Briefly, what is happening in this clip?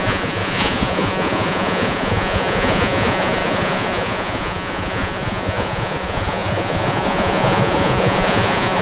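Pacific Ocean surf breaking among rocks and washing up onto a sandy cove: a continuous rush of water that swells and falls back as each wave surges in.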